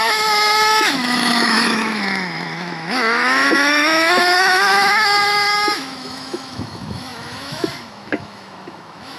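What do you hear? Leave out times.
Small two-stroke nitro engine of a Traxxas T-Maxx RC monster truck revving as the truck drives.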